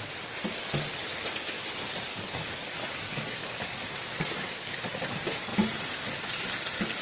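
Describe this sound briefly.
Steady rain falling on a leafy forest canopy: an even hiss studded with many separate drop hits.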